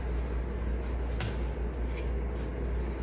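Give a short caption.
Steady low hum and hiss of room background noise.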